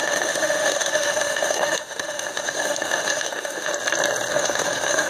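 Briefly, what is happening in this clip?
Rapid, irregular crackling and popping of many tiny explosions in a test tube, where manganese heptoxide formed from potassium permanganate and sulfuric acid reacts with the alcohol layered above it.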